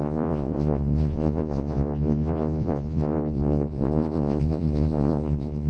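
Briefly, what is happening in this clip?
Loud, steady wind buffeting on a moving camera's microphone, with a constant rough flutter.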